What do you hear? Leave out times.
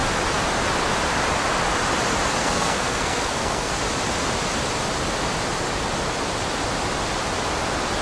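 Birds chirping over a quiet woodland background.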